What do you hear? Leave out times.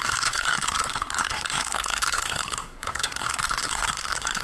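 Fast touch typing on a Redragon Kumara K552 mechanical keyboard with lubed Outemu Red linear switches.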